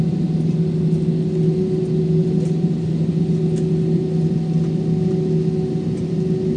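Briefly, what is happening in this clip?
Airliner's jet engines at idle, heard from inside the cabin while the plane taxis: a steady hum with a constant droning tone over a low rush.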